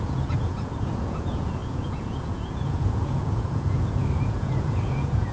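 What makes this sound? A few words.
birds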